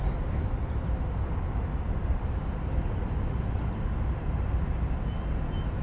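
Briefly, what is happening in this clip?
Steady low outdoor rumble.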